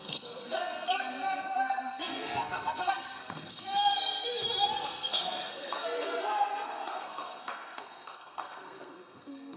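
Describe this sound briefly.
A basketball bouncing on a hardwood gym floor during play, with voices calling out across a large echoing hall.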